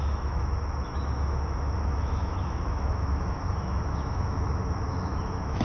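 Steady, high-pitched drone of insects in the waterside vegetation over a low rumble. A short burst of sharp clicks comes near the end.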